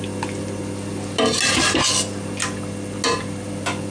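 Metal spoon scraping and clinking against a glass baking dish while spreading meat sauce over aubergine slices: a cluster of scrapes about one and a half seconds in, then one sharp clink past three seconds. A steady low hum runs underneath.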